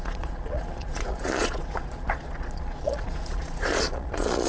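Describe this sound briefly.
Close-miked eating of braised sheep's head: biting and chewing, with scattered sharp wet crunches and smacks, over a steady low hum.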